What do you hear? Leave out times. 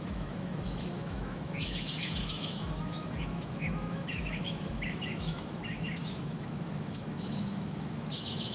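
Birds singing.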